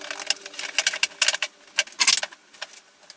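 Thin wooden strips clacking and knocking against each other as they are shifted by hand on a workbench: a quick irregular run of light knocks, loudest about two seconds in, then quiet.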